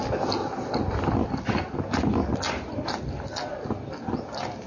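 Close-miked eating sounds of a person chewing a mouthful of rice eaten by hand: an irregular run of sharp clicks and smacks, loudest around one and a half seconds in.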